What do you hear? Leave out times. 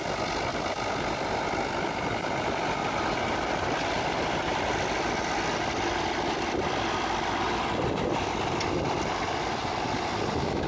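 Fiat tractor diesel engines running under load while pulling disc harrows, the nearer one growing steadily louder as it comes closer.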